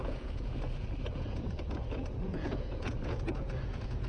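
Cyclocross bike ridden hard over bumpy grass and leaf-covered ground: a steady low rumble from the tyres and wind, with frequent rattles and knocks as the bike bounces over the bumps.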